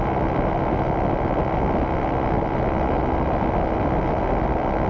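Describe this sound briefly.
Honda RS150R's single-cylinder engine held at about 8,000 rpm at highway speed, under a steady rush of wind on the microphone.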